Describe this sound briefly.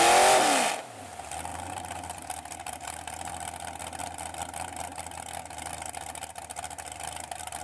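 Mud truck on tractor tires.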